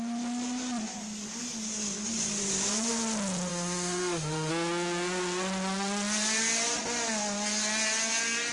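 Small hatchback rally car's engine running at high revs, loud and close, its pitch dipping and rising again several times with throttle and gear changes.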